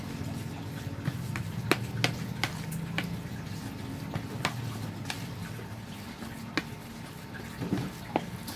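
An orange plastic spatula stirring a moist, crumbly fish-bait mix in a plastic bowl: soft scraping with irregular light clicks of the spatula knocking the bowl's sides, a few per second at most.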